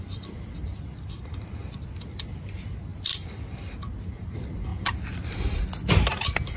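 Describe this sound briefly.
Scattered metallic clicks, clinks and scrapes as snap ring pliers work a rusty, seized wheel-bearing snap ring out of its groove in a Honda Civic front spindle.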